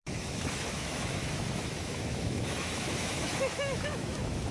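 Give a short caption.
Ocean surf breaking and washing in.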